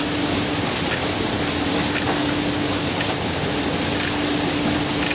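Automatic shoe-outsole spraying machine running: a steady hiss with a constant low hum, and a few faint ticks now and then.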